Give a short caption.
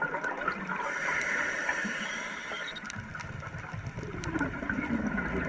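A scuba diver breathing through a Mares regulator underwater, recorded close up. Three slow breaths.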